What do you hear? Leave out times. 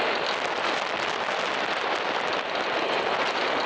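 Steady road noise of a bicycle riding along a cycle lane, picked up by a camera mounted on the bike: tyre noise with a constant crackle of small rattles, and motor traffic on the road alongside.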